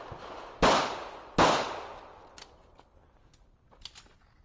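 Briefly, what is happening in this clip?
Shot-timer start beep.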